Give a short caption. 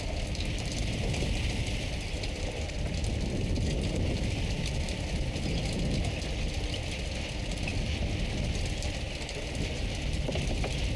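Fishing boat's engine running steadily under a continuous rush of water splashing along the hull.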